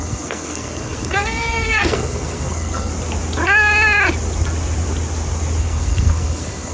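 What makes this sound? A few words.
cat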